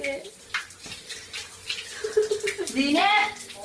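A person's voice, unworded, in a small echoing room: a brief sound at the start, then a long drawn-out call that swells to its loudest about three seconds in.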